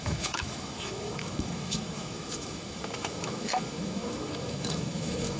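Hand-tool handling at a small engine's carburetor: pliers clicking against a hose clamp and the rubber fuel line as the line is worked off. A dull thump comes just after the start, with sharp clicks about half a second in and again about three and a half seconds in.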